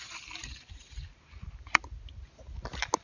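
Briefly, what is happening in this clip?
Handling noise from a fishing rod and baitcasting reel.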